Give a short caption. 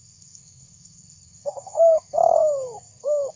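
Spotted dove cooing.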